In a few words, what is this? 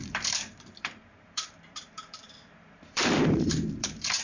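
shotgun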